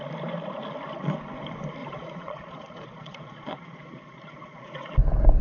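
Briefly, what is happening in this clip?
Underwater sound through a GoPro housing: a steady muffled water hiss with scattered small clicks and crackles.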